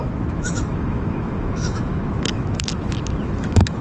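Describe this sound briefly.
Sheep bleating a few times.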